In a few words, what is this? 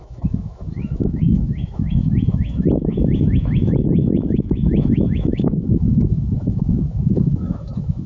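bird, breathing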